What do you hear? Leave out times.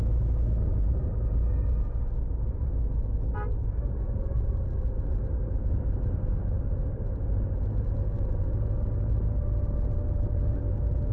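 A car driving on a winding road, heard from inside the cabin: a steady rumble of engine and road with an engine note that rises and falls a little.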